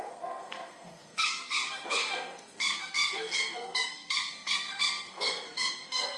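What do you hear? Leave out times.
A squeaky dog toy squeezed over and over.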